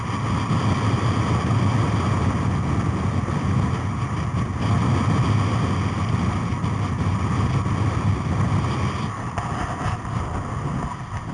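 Motorcycle engine running at road speed under heavy wind rush on the microphone. The sound cuts off suddenly near the end.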